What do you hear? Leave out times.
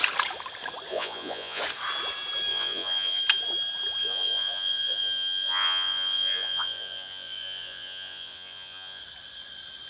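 Steady high-pitched drone of swamp-forest insects.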